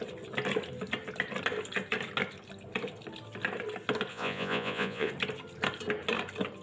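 Wooden hand churner (mathani) spun back and forth in a steel jug of curd, knocking and rattling rapidly against the metal as the curd is churned with a wet swishing.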